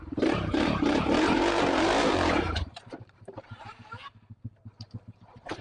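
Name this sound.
motorcycle engine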